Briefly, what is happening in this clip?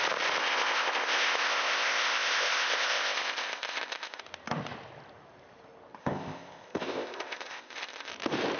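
Fireworks.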